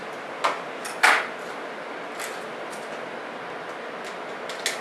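Stationery in clear plastic blister packs handled and set down on a wooden table: a handful of sharp, irregular plastic clicks and knocks, the loudest about a second in and two close together near the end.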